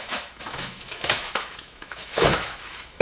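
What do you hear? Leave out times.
Cardboard packing being handled during unpacking.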